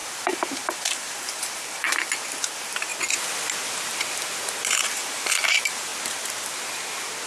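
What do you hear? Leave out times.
Pestle pounding red chillies and garlic in a wooden mortar.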